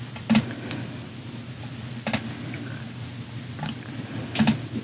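A handful of soft computer mouse clicks, about five spread over a few seconds, in near silence.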